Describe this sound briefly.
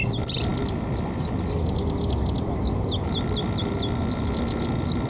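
Male Siberian rubythroat singing.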